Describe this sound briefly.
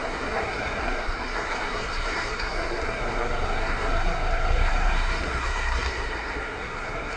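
Go-kart engines running on a track, their pitch rising and falling, over a steady low rumble.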